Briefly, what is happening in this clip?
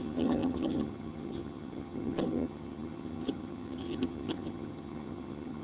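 Sharp cracks of airsoft guns firing.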